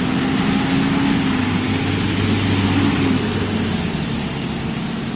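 Diesel engine of a fire brigade turntable ladder truck running as it drives past, with a steady hiss of tyres on the wet road. The engine note drops slightly about three seconds in, and the sound fades toward the end.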